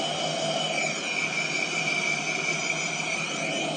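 ResMed Escape II CPAP machine's blower running steadily, a loud rush of air with several steady high whistling tones over it. The owner counts the whistle as a fault in the machine.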